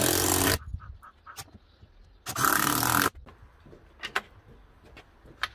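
A cordless drill-driver driving screws into timber in two short bursts, one at the start and one about two seconds in, each under a second long. A few sharp clicks and knocks follow.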